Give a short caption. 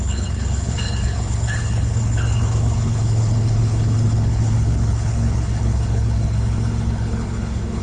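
Diesel freight locomotives passing with a deep, steady engine drone.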